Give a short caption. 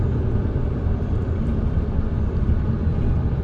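Mercedes-Benz Citaro C2 G hybrid articulated bus's diesel engine and drivetrain running.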